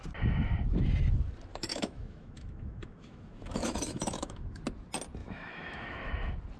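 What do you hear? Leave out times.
Steel wrenches and sockets clinking and rattling against each other as a gloved hand rummages through a tool bag.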